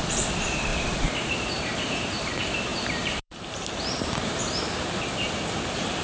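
Bush ambience: a steady breeze hiss with many short, high chirping calls of birds and frogs scattered through it. A split-second dropout about halfway through.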